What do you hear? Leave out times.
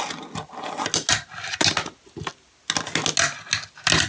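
A fingerboard doing tricks on a wooden table and ledge: sharp, irregular clacks of the board's tail popping and landing, often two or three in quick succession, with the soft rolling of its small wheels between them.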